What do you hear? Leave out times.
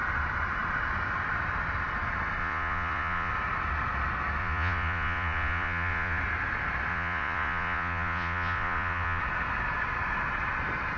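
HO-scale model freight train rolling along the track, heard from a camera riding in one of its cars: a steady rolling hiss and hum.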